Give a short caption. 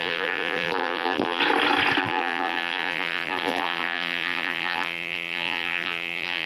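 Water pouring from a plastic bottle into a drip coffee maker's reservoir, a run of irregular splashes and gurgles.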